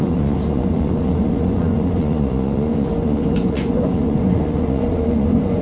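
Inside a Class 158 diesel multiple unit running at speed: a steady engine drone with the rumble of wheels on the rails, and two short clicks a little under three and a half seconds in.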